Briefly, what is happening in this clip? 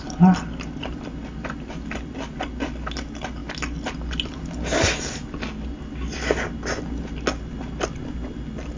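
Close-miked chewing and biting of a Subway sandwich on soft flatbread: a steady run of small wet mouth clicks.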